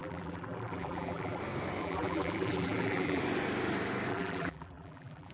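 An engine running, growing steadily louder, then cut off abruptly about three-quarters of the way through.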